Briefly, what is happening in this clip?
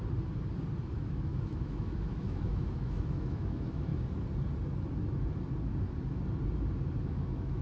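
Cabin noise of a Citroën C3 with a 1.0 three-cylinder engine cruising at highway speed on a wet road: a steady engine drone under tyre and road noise.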